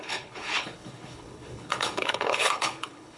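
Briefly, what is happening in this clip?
Plastic ink pad case being handled and opened.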